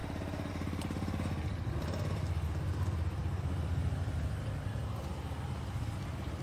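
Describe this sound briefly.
Hilti TE 6-A22 cordless rotary hammer drilling into concrete, its hammer action running with a rapid, steady beat.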